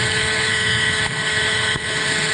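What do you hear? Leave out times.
Skydiving aircraft at the open door: engine and propeller drone with a steady tone over rushing wind.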